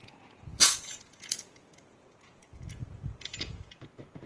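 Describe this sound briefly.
Small clicks and taps of metal and plastic as a refillable CO2 capsule is worked into the grip of a CO2 airgun pistol.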